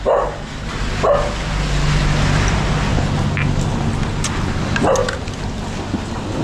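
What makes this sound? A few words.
dog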